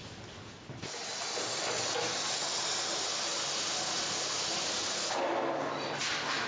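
Water running hard from a kitchen tap into a stainless steel sink as dishes are washed, with a couple of clinks. About five seconds in it gives way to a clatter, then a steady low hum with two sharp knocks.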